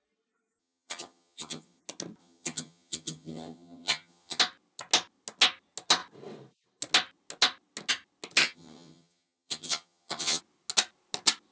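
Small magnetic balls clicking and clacking as strips of them are snapped onto a slab of balls, a sharp click with a short rattle about twice a second, starting about half a second in.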